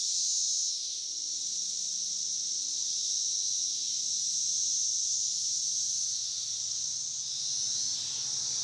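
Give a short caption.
A chorus of Brood X periodical cicadas: a loud, steady, high-pitched buzzing drone that swells and eases slightly but never stops.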